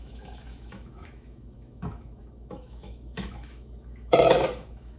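Water being poured into a blender jar over soaked chiles, with a few light knocks and a louder half-second burst of noise about four seconds in.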